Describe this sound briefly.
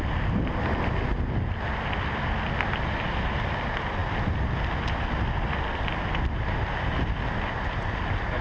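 Steady wind noise buffeting the microphone of a bicycle-mounted action camera while riding, over the rumble of tyres on a gravel path.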